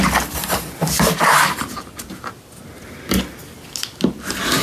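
Fabric and a quilting ruler being shifted and rustled on a cutting mat, a few light clicks, then a rotary cutter scraping and crunching through the layers of fabric and stabilizer near the end.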